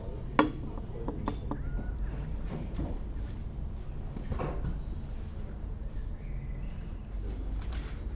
8m2stereo's favorite hangout hallmackenreuther - cologne, bruesseler platz, hallmackenreuther, noon
mittagszeit im temporär musikalsich stillen und fenster offenen hallmackenreuther, geschirr und gespräche
soundmap nrw - social ambiences - sound in public spaces - in & outdoor nearfield recordings
26 June 2008